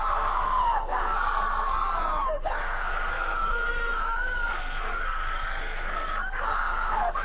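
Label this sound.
screaming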